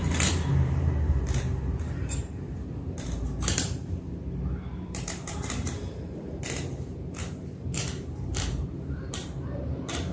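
Scissors cutting through cotton cloth in a long run of irregular, crisp snips.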